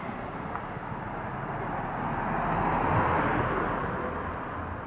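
A car and a motor scooter driving past close by: the road noise swells to a peak about three seconds in, then fades as they go by.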